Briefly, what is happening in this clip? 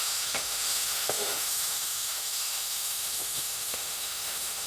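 A whole pohala fish sizzling in hot oil in a kadhai as it fries: a loud, steady hiss that starts as the fish goes into the oil.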